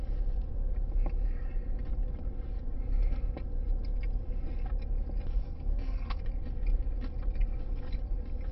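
A man chewing a mouthful of crispy, hand-breaded fried chicken sandwich, with scattered faint crunching clicks over a steady low hum.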